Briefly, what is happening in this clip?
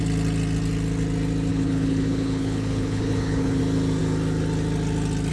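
Supercharged Honda K-series four-cylinder engine idling steadily with no exhaust fitted, running open header, just after its first start following an engine build.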